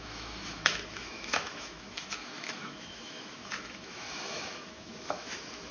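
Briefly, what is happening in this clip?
A deck of playing cards being handled: scattered soft clicks and rustles as the two packets are squared together.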